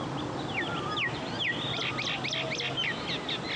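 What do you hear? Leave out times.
Wild birds chirping in forest and farmland.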